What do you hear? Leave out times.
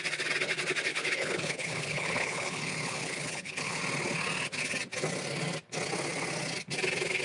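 Hand-sanding a black micarta knife sheath: steady scratchy back-and-forth rubbing, cut off briefly a few times.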